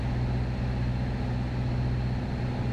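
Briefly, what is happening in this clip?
Steady drone of a Piper PA-28 Cherokee Warrior's four-cylinder Lycoming engine and fixed-pitch propeller, heard inside the cockpit during the final approach to land.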